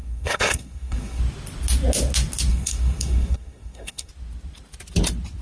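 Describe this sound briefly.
A clear nano gel tape pouch crackling and clicking under the fingers as it is squeezed and worked around a white plastic straw. There are scattered sharp clicks.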